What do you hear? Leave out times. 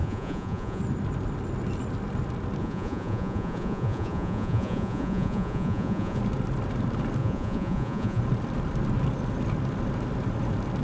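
Suzuki Jimny driving on the road: steady engine and road noise.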